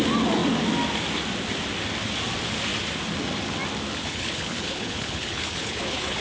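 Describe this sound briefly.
Splash-pad fountain jets spraying and splattering onto wet paving, a steady rush of water, with children's short shouts now and then.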